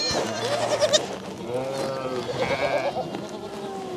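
Goats and young kids bleating: several wavering calls, one after another and sometimes overlapping.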